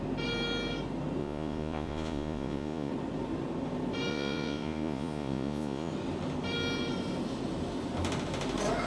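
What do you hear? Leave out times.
Schindler 5400 machine-room-less traction elevator cab riding up with a steady running hum.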